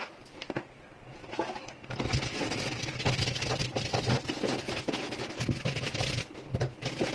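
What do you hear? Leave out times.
Hand scrubbing on the plastic floor of a Sharp washing machine's tub around the drive shaft, in stretches of rapid rasping strokes with a few light knocks.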